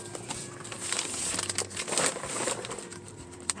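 Paper booklets and a plastic sleeve rustling and crinkling as they are handled and shifted, with scattered light clicks.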